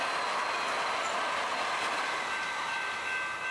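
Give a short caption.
Railroad grade-crossing warning bell ringing continuously with a fast, even pulse while the crossing gates come down.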